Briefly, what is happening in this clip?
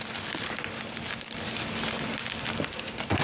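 Hands crushing and crumbling blocks of fresh and reformed gym chalk (EasyGrip, Nexo and Reform).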